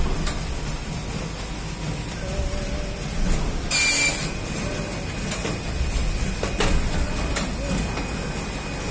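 Robertson single-clamp perfect binding machine running, a steady mechanical noise with a few sharp clicks as the book clamp travels over the glue rollers. A short, loud hiss comes about three and a half seconds in.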